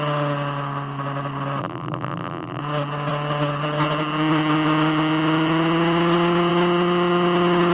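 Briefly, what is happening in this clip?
BMW S1000RR's inline-four engine running while riding.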